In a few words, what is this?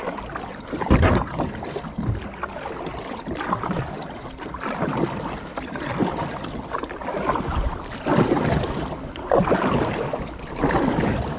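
kayak paddle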